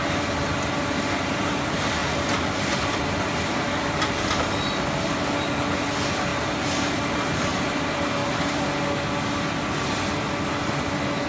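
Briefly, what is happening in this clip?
Mandarin peeling line running: a steady, loud mechanical drone with a constant hum and light clatter here and there, from the steam-softening and roller peeling machinery that strips the softened rinds off the fruit.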